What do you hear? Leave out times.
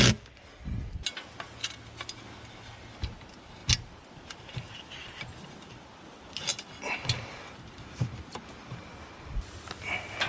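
Cordless drill driving a screw through a metal antenna mounting bracket into a wooden eave.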